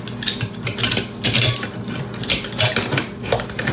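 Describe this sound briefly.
Scattered small clicks, taps and knocks of hard plastic and metal parts being handled as a PVC tumbler-turner arm is turned around on its threaded rod, over a faint steady hum.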